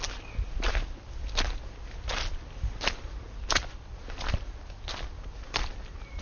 I recorded these footsteps with a ZoomH1N handy recorder. It was recorded on a peat bog nature reserve after a lot of rain.
steps, squish, natural, walking, step, mud, hike, walk, zoomh1n, ground, foot, feet, folly, run, running, footstep, unedited, muddy, dirt, underfoot, footsteps, wet, puddle